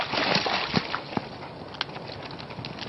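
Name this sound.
footsteps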